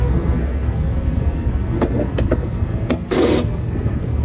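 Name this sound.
cordless drill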